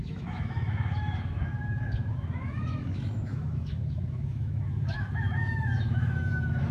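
Roosters crowing, several overlapping crows in turn, each rising and then holding a long note. A low engine hum runs underneath and grows louder near the end.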